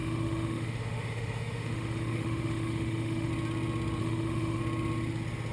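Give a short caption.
Antonov An-2's nine-cylinder Shvetsov ASh-62IR radial engine running steadily in flight, heard inside the cabin as a loud, unbroken drone.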